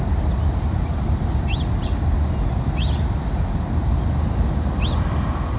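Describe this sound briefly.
Outdoor ambience.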